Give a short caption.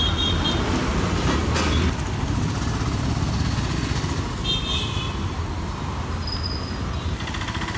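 Busy town-street traffic.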